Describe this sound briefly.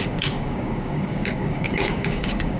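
A felt-and-calico plush toy and its plastic battery box handled on a hard worktop: scattered light rustles and clicks.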